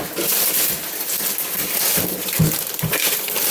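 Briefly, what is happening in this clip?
A plastic bag crinkling and rustling in irregular crackles as it is handled.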